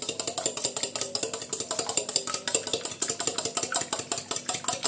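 A fork beating raw eggs in a stainless steel bowl: rapid, even clinking of the tines against the metal, about eight strokes a second.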